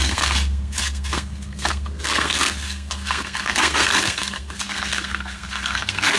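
Plastic bubble wrap being pulled apart and unwrapped by hand, crinkling and rustling in irregular bursts, loudest about three and a half seconds in.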